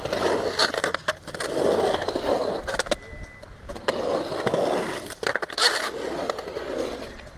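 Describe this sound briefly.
Skateboard wheels rolling and carving on smooth concrete bowl surfaces, with a rough rumble that swells and fades as speed changes. Several sharp clacks from the board come through it.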